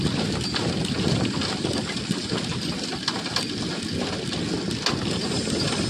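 Motorcycle engine of a passenger tricycle running steadily as it moves, with road and wind noise; a single sharp knock about five seconds in.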